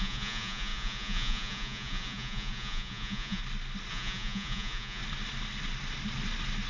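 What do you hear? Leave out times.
Steady wind and road noise from a car driving at highway speed, picked up by a camera mounted on the outside of the car, with a constant low rumble of wind on the microphone.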